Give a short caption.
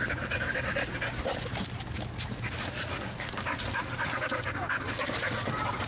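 A puppy panting and sniffing, with short scuffs and rustles as it pushes its head into gaps between rocks and dry grass.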